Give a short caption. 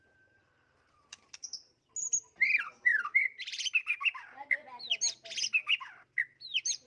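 White-rumped shama (murai batu) singing in a cage.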